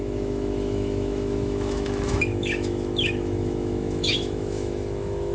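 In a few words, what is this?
budgie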